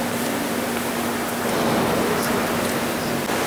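Steady ambient noise of a large cathedral interior, with a faint steady low hum that fades out near the end.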